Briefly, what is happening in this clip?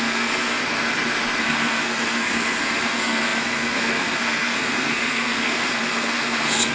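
G&E metal shaper cutting aluminum bar stock, its ram stroking back and forth with a steady mechanical running noise.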